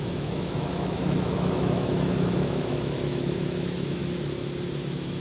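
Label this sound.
engine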